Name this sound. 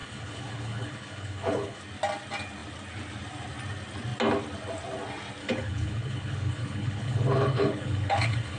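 frying oil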